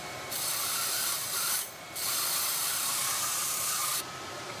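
Motor-driven grinding wheel running while a steel kanna (Japanese plane) blade is ground on it. A loud hiss of grinding starts about half a second in, breaks briefly near two seconds, and stops a little after four seconds, leaving the motor running.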